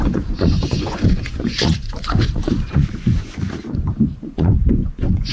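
Fly line being stripped in by hand in short pulls, with brief swishes, over irregular low knocks and water lapping against a plastic fishing kayak's hull.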